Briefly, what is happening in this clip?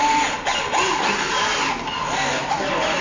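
Overlapping chatter of many onlookers' voices, no single voice clear, over a continuous whir that fits a small wheeled robot's electric drive motors.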